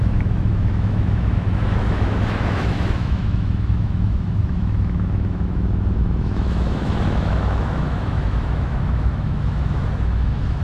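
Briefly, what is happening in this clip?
Ocean waves washing onto a beach.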